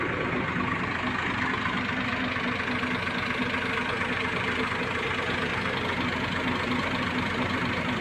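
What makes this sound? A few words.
tractor engine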